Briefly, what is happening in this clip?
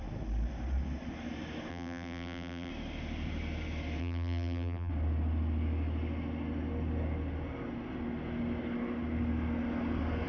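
Two coupled Class 185 diesel multiple units pulling out of a station: the underfloor diesel engines drone under power.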